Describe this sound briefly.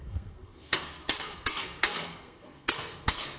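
A ceramic floor tile being tapped down into its mortar bed with a hand tool.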